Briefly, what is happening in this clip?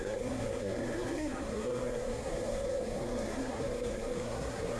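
Honda CBR250R motorcycle engine under way, heard through a loud steady rush of wind and road noise.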